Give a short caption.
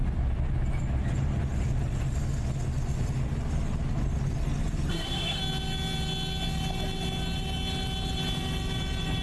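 Engine and road rumble heard inside a car while driving.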